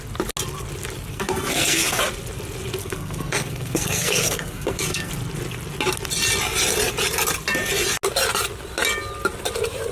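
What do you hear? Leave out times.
Metal ladle stirring and scraping around an aluminium pot of thick, hot soup paste in repeated strokes, with the mixture sizzling on the heat.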